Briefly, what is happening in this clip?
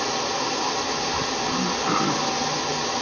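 Steady hiss of steam escaping from the standing Somerset & Dorset 7F 2-8-0 steam locomotive 53808.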